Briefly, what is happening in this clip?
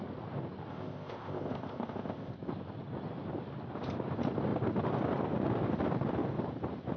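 Wind buffeting the microphone of a camera riding in a boat towed on its trailer.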